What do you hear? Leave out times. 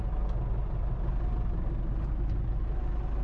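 Ford 5600 tractor's three-cylinder diesel engine running steadily, heard from the cab as the tractor is driven.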